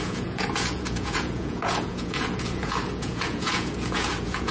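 Chicken pieces being pressed and turned by hand in breadcrumbs in a baking tray: soft crunching and rustling, with a scatter of light ticks and one sharper click about two seconds in.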